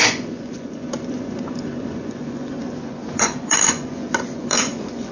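Light clicks and knocks of a plastic toy dough roller against a plastic play table, over a faint steady hum. A couple come near the start, and the loudest, a quick cluster, about three and a half seconds in, with one more about a second later.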